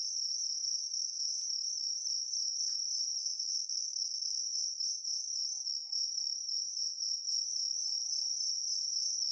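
Field crickets kept for fighting chirping loudly in a high, rapid pulsing trill that never breaks. Faint rustling and a couple of light clicks from the tank being handled lie underneath.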